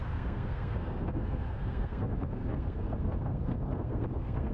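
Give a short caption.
Loud, steady wind noise on the microphone of a camera carried on a racing bicycle at speed, a continuous low rumble with no breaks.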